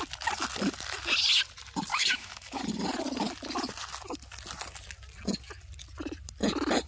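Foil snack packet crinkling and crunching as young rhesus macaques grab and pull at it, loudest about one and two seconds in. Short low grunts from the monkeys come throughout.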